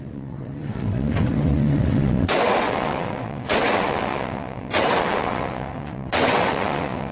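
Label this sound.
pistol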